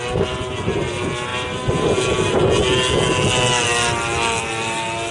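Gasoline engine and propeller of a radio-controlled model airplane droning in flight, the pitch drifting up and down a little as it manoeuvres. Gusts of wind buffet the microphone.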